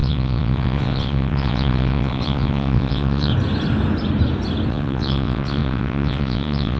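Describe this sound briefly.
Outdoor ambience: a steady hum of distant city traffic with small birds chirping again and again throughout.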